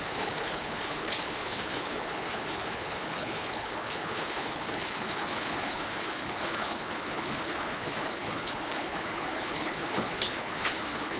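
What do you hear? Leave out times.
Gloved hands peeling boiled crawfish: a few sharp cracks and clicks of shell and crinkling plastic gloves over a steady hiss.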